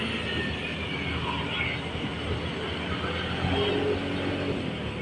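Motorcycle engine running steadily while riding, with wind and road noise.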